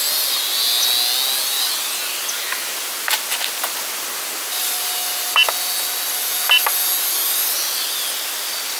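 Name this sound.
outdoor ambience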